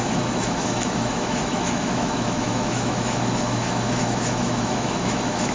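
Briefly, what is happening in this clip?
Steady low hum and hiss of room background noise.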